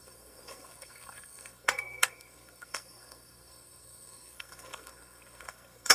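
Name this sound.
metal clink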